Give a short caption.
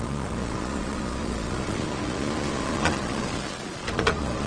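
JCB 3DX backhoe loader's diesel engine running under load as the front bucket pushes mud, its pitch stepping up and down with the throttle.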